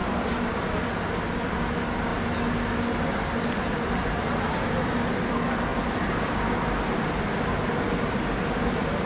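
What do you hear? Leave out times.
Railway station platform ambience: a steady machine hum with a faint murmur of voices in the background.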